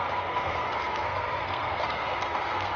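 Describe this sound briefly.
H0-scale model passenger coaches rolling along the track: a faint steady hum with light, irregular clicks of the wheels running over the rail joints.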